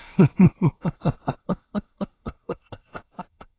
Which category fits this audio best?
Sound effects > Human sounds and actions